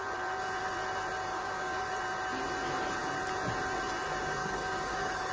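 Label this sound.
recording noise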